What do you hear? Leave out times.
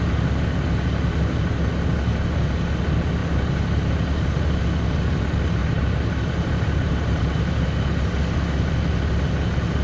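Ram pickup's Cummins inline-six turbo-diesel idling steadily, a low, even running sound with no change in pace.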